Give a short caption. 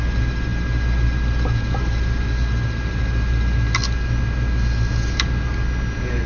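An opened laptop-size hard drive running with its cover off: the spindle motor hums steadily under a thin whine, with a few scattered sharp clicks.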